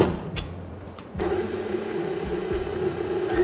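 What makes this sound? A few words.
stand mixer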